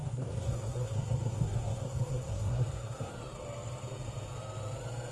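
Vintage electric stand mixer running steadily, its beaters working cream cheese as powdered sugar is added; a steady motor hum and whine whose pitch sags slightly about halfway through.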